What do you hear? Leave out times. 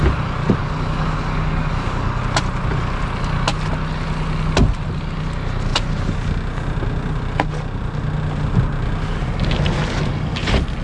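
Boat motor running steadily while the hull grinds through sheet ice.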